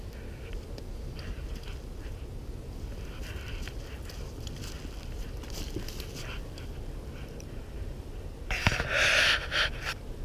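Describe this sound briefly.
A trapped coyote moving and pulling against the trap in dry leaves: scattered faint rustles and clicks over a low steady rumble.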